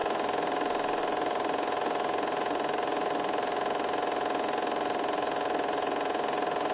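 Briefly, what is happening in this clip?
Film projector running at a steady speed: an even mechanical whir with a constant hum that does not change.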